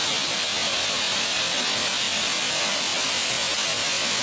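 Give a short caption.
Small waterfall splashing down rocks into a pool: a steady, even rush of falling water.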